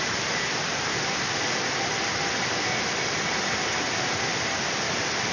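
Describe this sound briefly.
Small waterfall pouring over a rock ledge into a pool: a steady rush of falling and splashing water.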